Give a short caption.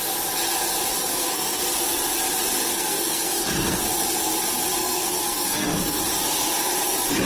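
LNER B1 class steam locomotive 61306 'Mayflower' standing with steam escaping in a loud, steady hiss.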